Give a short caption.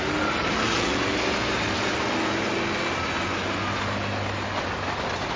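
An Audi R8 accelerating in city traffic, over steady street traffic noise.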